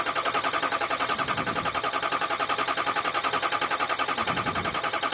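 Starter cranking a 2005 Ford F-350's 6.0 L Power Stroke V8 diesel in a fast, even pulsing rhythm that never speeds up into running: a crank-no-start.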